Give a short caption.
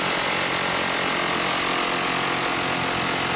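Helicopter door-mounted machine gun firing in long sustained bursts.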